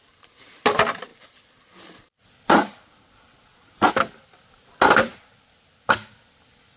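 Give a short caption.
Wood being chopped by hand with a blade.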